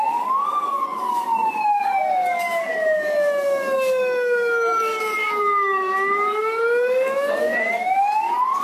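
Wail siren of a children's play fire truck: one slow tone that rises to a peak about half a second in, falls for about five seconds, rises again, and starts to fall near the end.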